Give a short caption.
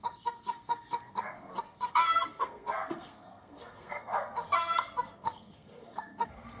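Brown hen clucking in a quick run of short notes.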